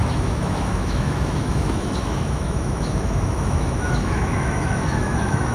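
Outdoor ambience: a steady high insect trill, with scattered faint bird chirps and a low background rumble.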